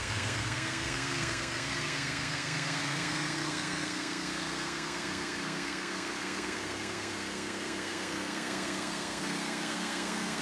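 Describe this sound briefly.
Heavy modified pulling tractor's engines running loud at full power.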